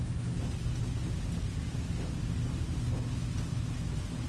Fayette County, TX, USA - Dawn Ranch
Recorded with a pair of DPA4060s and a Marantz PMD661.
20 December 2015